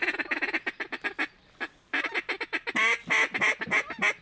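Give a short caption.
Duck call blown in quacks.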